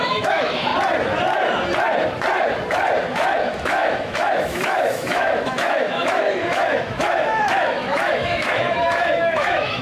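Concert crowd chanting in unison, a short sung phrase repeated about twice a second, with rhythmic hand clapping.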